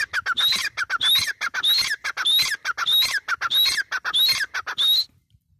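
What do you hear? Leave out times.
Grey francolin calling.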